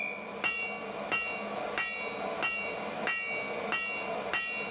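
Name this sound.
blacksmith hammer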